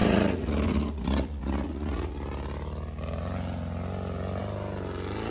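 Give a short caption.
Off-road buggy engine revving under load as the buggy climbs a steep dirt hill. Its pitch rises and falls several times.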